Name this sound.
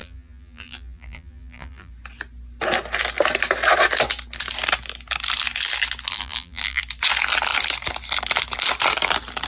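booster pack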